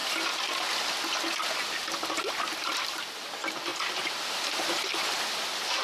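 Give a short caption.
A length of pipe stirring bitumen lumps in a bucket of petrol, the liquid sloshing with many small irregular clicks, as the bitumen is being dissolved into a mix for tarring nets.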